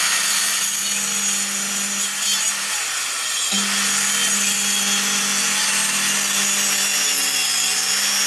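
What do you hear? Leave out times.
A few light clicks and knocks.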